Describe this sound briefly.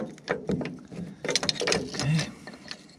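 Small steel linkage parts (a cam, lever and bracket) clicking and clinking against each other and the shuttle clutch control valve housing as they are fitted by hand: a run of irregular metallic clicks and taps.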